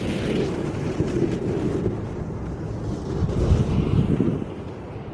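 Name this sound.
wind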